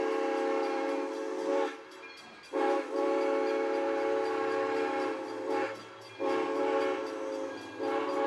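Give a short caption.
Steam locomotive's chime whistle blowing the grade-crossing signal.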